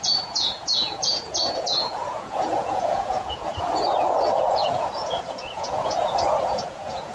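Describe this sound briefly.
High, thin bird chirps.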